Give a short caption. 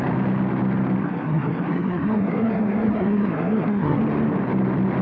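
Car engine running steadily with road noise, an even drone that holds the same pitch throughout.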